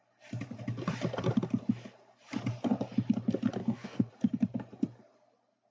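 Rapid typing on a computer keyboard: two quick runs of keystrokes with a short pause between them, starting about half a second in and stopping about four and a half seconds in.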